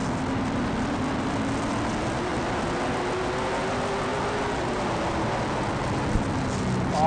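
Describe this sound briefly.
Late model stock car's V8 engine heard from the onboard camera at racing speed.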